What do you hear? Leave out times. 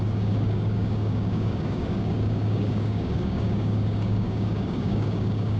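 Jet airliner cabin noise with the engines running.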